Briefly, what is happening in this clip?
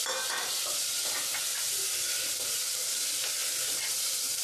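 Whole potatoes frying in hot oil with a cumin and red-chilli tempering, in a pressure-cooker pot: a steady, loud sizzle. The potatoes are stirred with a wooden spatula.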